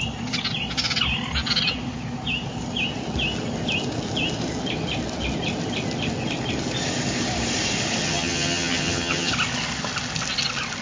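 Songbirds singing: one repeats a short down-slurred note about twice a second, running into a quicker trill. From about seven seconds in, a sausage sizzles in a cast-iron skillet on a camp stove, all over a steady low rumble.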